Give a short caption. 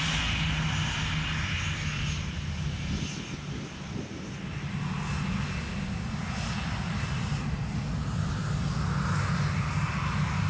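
Boeing 737's twin CFM56 turbofan engines running close by on the runway, a steady low rumble under a turbine whine.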